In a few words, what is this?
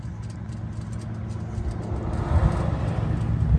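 motorcycle engine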